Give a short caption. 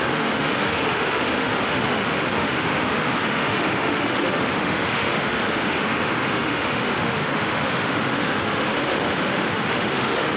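Freight train of tank wagons rolling steadily past, its steel wheels running and clattering over the rails.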